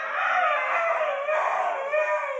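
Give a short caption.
Two white Siberian huskies howling together, long wavering howls that overlap and rise and fall in pitch.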